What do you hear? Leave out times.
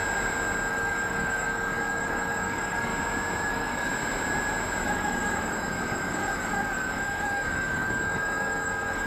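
Multiplex FunCub RC plane's electric motor and propeller running at a steady throttle: a constant high whine with the rush of air past the airframe, heard up close from a camera mounted on the plane.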